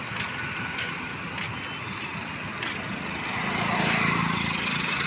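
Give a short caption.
Roadside traffic, with vehicles passing one after another.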